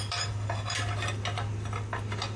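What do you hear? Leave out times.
Steel combination wrench clinking and ticking against the frame-rail bolts and cast-iron frame of a Ford 4000 tractor as the bolts are snugged up, a series of short irregular metallic clinks.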